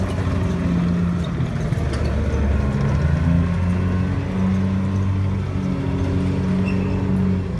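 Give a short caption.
M113 armoured personnel carrier's engine running under load as it drives and manoeuvres.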